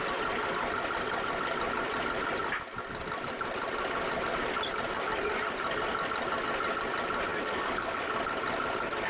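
Off-road vehicle engine running steadily at idle, with no revving.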